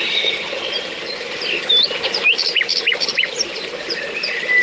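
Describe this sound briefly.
Thin waterfall falling from a rock overhang and splashing into a shallow pool: a steady rushing hiss.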